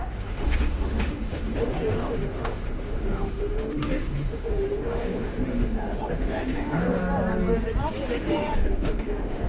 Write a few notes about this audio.
Near the cinema, there's a food truck with a long waiting line : this could be a good presage for good food ! Indian people prepair indian wrap food. Into the line, I'm waiting to buy my meal. Some persons speak about the good food, some other the next film upcoming. It's a classical ambience of the Tours city, outside from the touristic places.